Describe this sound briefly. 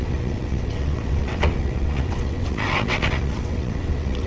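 Metal ring cutter pressed through the crisp edge of a stroopwafel on a wooden board.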